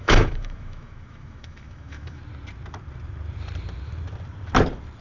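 Two doors of a 2003 Ford F-150 four-door pickup being shut: a heavy thump about a third of a second in and another near the end, over a low steady rumble.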